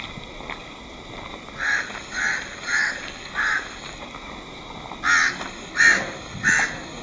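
A bird calling with short, harsh, caw-like notes: a run of four calls about one and a half seconds in, then another run of four about halfway through.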